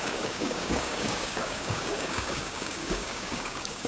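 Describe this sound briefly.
River water rushing steadily.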